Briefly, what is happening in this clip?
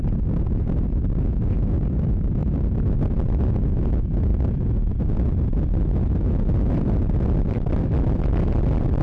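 Loud, steady wind buffeting on a camera's internal microphone, carried on a Kawasaki GTR1400 touring motorcycle riding at road speed.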